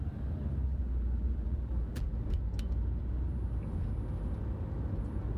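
Steady low rumble of a car's tyres and engine heard from inside the cabin while driving at road speed, with a few light clicks about two to two and a half seconds in.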